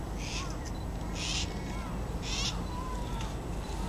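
A bird calling three times, short harsh high calls about a second apart, with faint chirps, over the low murmur of an outdoor crowd.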